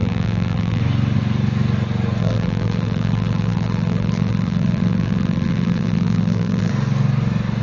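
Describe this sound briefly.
Tracked remote-control lawn mower's Loncin 9 hp petrol engine running steadily as the mower drives through and cuts tall grass.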